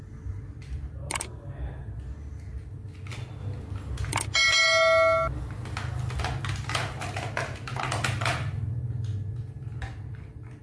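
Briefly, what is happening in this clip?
Plastic clicks and knocks as the body and battery compartment of a Huina 1510 RC toy excavator are handled and pressed together.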